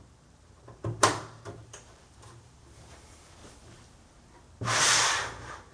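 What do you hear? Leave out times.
Telescoping metal mid beam of a bed frame being handled and slid.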